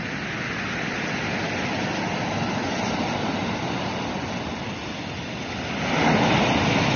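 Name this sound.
ocean waves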